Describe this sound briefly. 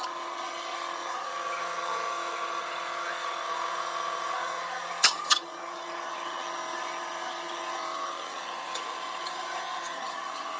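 Nitrous-system fuel solenoid being tested after an overhaul.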